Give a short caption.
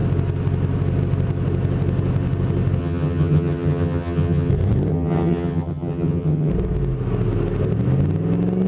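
A 1997 Ford F-150's 4.6-litre V8 idling through a 3-inch Flowmaster three-chamber exhaust.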